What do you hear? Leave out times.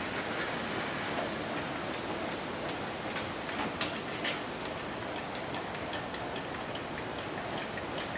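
Metal lathe carriage wound along the bed by its handwheel, giving many light, irregular metallic clicks over a steady hiss.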